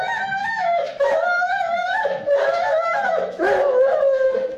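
Neapolitan mastiff howling and yowling at a gas cylinder in agitation: about five long, pitched calls, each lasting roughly a second, one after another with brief breaks.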